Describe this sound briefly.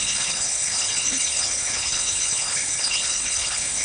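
Steel knife blade being ground on a motor-driven abrasive grinding wheel: a loud, steady hiss of metal against the wheel over a low motor hum.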